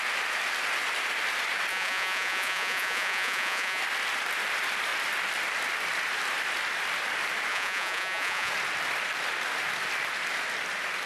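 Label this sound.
applause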